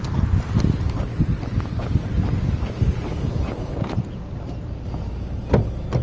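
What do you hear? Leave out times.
A car driving slowly on wet pavement.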